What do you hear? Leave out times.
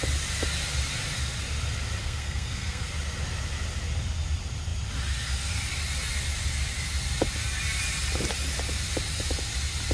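Steady outdoor background noise: a constant low rumble under an even high hiss, with a few faint short clicks and chirps scattered through it.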